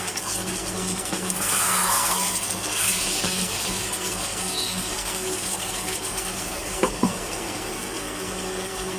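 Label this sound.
simmering food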